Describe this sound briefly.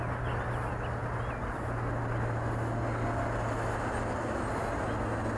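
JJRC X1 quadcopter's motors whining at a distance, the pitch wavering up and down as it flies, over steady outdoor background noise.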